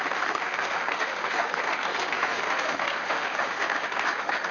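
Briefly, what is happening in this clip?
A crowd applauding.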